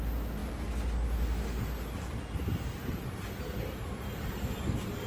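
Road traffic noise, a heavy vehicle passing with a low rumble that fades about one and a half seconds in, with a few light knocks later on.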